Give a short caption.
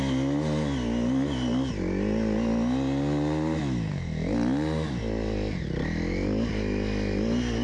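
Dirt bike engine being ridden hard, revving up and falling back over and over.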